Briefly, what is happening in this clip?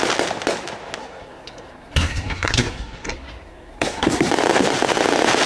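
Fireworks display.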